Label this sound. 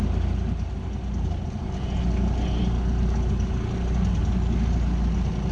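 outboard motor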